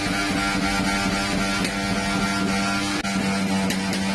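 A loud, steady machine drone that holds one constant low pitch, with no rise or fall.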